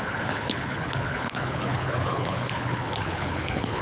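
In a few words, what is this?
siren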